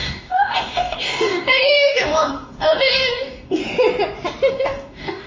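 Two girls laughing and giggling, in several bursts of high-pitched laughter.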